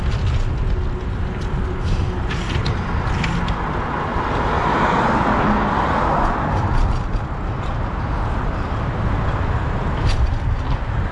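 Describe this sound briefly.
Street traffic heard from a moving bicycle: a steady low wind rumble on the microphone.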